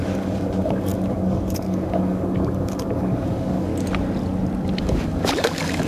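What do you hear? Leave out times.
A boat motor running with a steady low hum.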